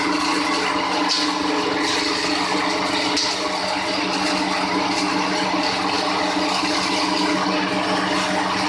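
Coconut crusher machine's single-phase electric motor running at a steady speed, giving a constant hum with a few light ticks.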